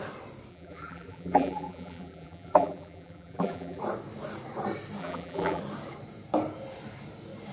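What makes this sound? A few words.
spoon stirring pan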